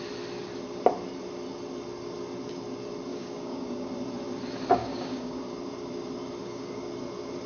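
Knife cutting through a cream-filled chocolate cupcake, the blade tapping sharply against the surface underneath twice, about four seconds apart, over a steady low hum.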